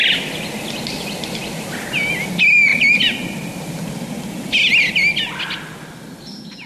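A songbird singing short, warbling phrases every two to three seconds over a steady low background hum; the sound fades out near the end.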